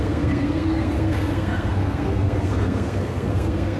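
Steady low rumble of a metro train and station, with faint voices over it.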